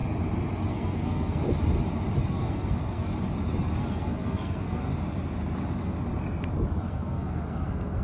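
Vishal 435 combine harvester running steadily while it cuts and threshes standing paddy.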